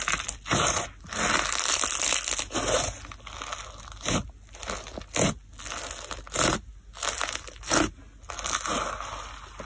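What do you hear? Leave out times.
Snow-packed fizz slime being squeezed, pressed and stretched by hand, crunching and fizzing with each squeeze.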